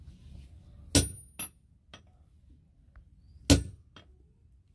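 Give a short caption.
Hammer blows on glowing-hot steel held on an anvil.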